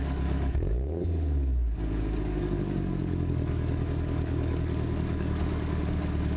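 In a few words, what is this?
car engine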